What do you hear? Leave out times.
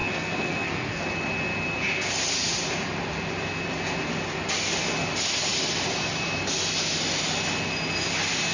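Bottling-line machinery running: a steady hum and a thin high whine.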